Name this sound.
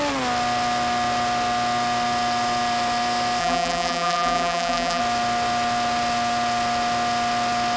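model airplane motor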